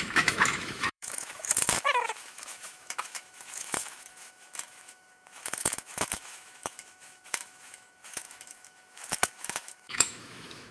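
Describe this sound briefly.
Small hard domino tiles clicking and clacking one at a time as they are handled and set down on a table.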